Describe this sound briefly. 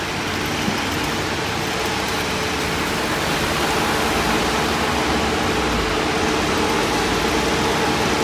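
Road traffic noise: a steady hum of engines and tyres.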